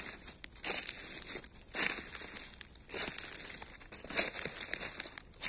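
Footsteps crunching through dry fallen leaves and forest litter, about one step a second.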